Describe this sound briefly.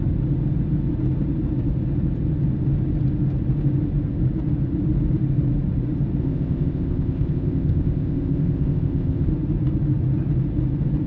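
Steady, loud, low engine rumble with a constant drone that does not change in pitch or level.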